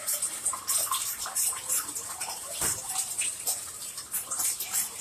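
Eggs frying in hot oil in a skillet on high heat: a steady sizzle with fast crackling pops, and one sharp knock about two and a half seconds in.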